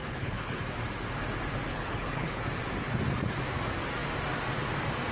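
Scania P310 truck's diesel engine running and road noise heard inside the cab while driving, a steady low rumble that swells briefly about three seconds in.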